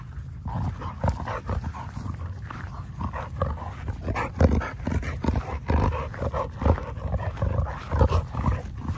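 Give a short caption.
XL American bully puppies playing and tussling close by.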